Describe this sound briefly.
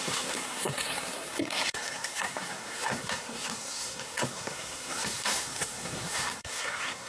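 Roof work on a bare wooden plank deck: irregular sharp hammer knocks and taps, with footsteps on the boards.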